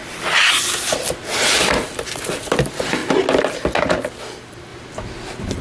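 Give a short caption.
Plastic shrink-wrap crinkling and tearing as it is pulled off a jigsaw puzzle box, amid irregular rustles and taps as the cardboard box is handled.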